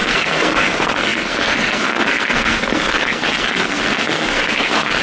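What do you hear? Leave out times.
Continuous crunching and crackling of packed snow, a dense run of small clicks with no pause.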